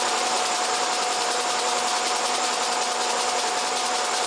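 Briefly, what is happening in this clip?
A 5XZ-5A grain seed gravity separator running: the blower fans and deck drive give a steady hum with a few overtones, over an even rushing hiss of air and grain moving across the vibrating deck.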